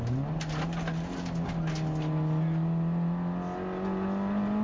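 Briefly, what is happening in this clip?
Rally car engine heard from inside the cabin, running hard on a gravel stage.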